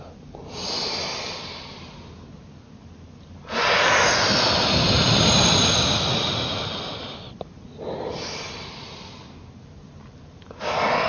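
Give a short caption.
A woman breathing slowly and audibly in and out, four breaths in all.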